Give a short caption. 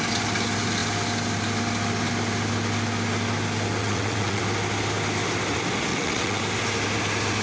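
Laverda 3890 combine harvester running under load as it cuts standing wheat. Its engine and threshing machinery make a steady low hum over a constant whirring noise.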